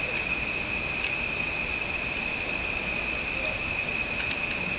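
A steady high-pitched trill, with faint scattered ticks from an M6x1 thread tap being worked by hand in the aluminium cam chain tensioner boss of a 1978 Honda CX500 engine.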